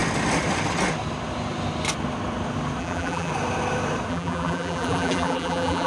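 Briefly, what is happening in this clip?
Wood lathe running while a hand-held chisel cuts a spinning wooden spindle: a steady motor hum under the scraping hiss of the cut, which swells and eases as the tool works.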